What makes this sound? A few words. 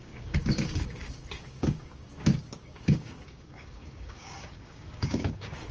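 bricks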